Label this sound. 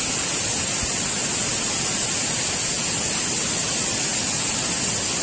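stream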